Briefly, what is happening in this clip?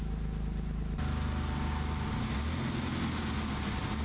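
Nissan 300ZX's VG30DE V6 engine running in a steady idle.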